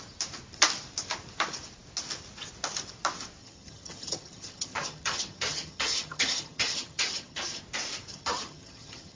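Cat digging in a litter box, its paws raking granular litter in a quick run of short scratchy strokes, about two to three a second, as it covers its droppings.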